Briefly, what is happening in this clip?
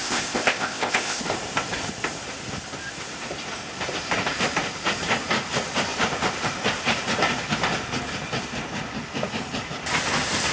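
Great Northern Railway N2 class 0-6-2T steam tank locomotive working a passenger train: a regular rhythm of exhaust beats over a steady hiss of steam.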